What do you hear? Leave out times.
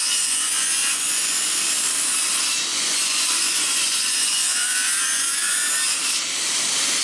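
Circular saw running and cutting into a timber beam, pass after pass, making a row of closely spaced shallow kerfs. The blade's pitch sags as it bites into the wood on each pass.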